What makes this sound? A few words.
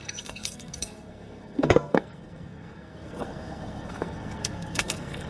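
excavator engine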